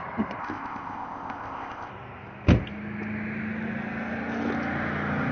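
Road traffic passing on the highway: a steady rushing hum, with one vehicle's pitch dropping near the end as it goes by. A single sharp knock about two and a half seconds in.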